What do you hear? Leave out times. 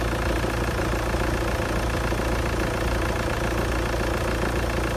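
Audi 80 B4's 1.9 TDI (1Z) four-cylinder turbodiesel engine idling steadily with its diesel clatter.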